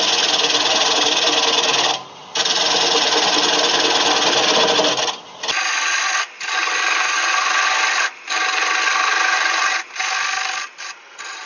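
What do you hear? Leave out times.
A turning tool cutting the tenon off a cherry bowl spinning on a wood lathe: a steady shearing, scraping hiss of the edge on the wood.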